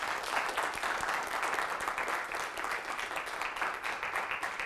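Audience applauding: steady, dense clapping from many people.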